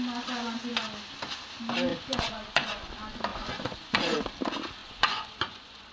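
Recheado masala paste sizzling in hot oil in a frying pan while a metal spoon stirs and scrapes it, the spoon striking the pan in irregular clicks.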